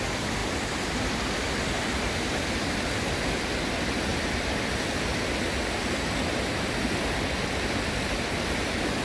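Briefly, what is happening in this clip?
Steady rush of flowing water, an even wash of noise with no breaks.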